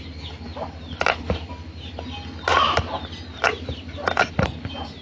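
A kitchen knife chopping shallots on a wooden cutting board: a handful of sharp, irregular knocks of the blade striking the wood.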